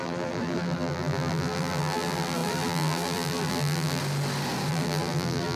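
A pack of sportsman dirt modified race cars running at full throttle, a loud dense mass of engines that swells in the middle as the cars pass closest, then eases.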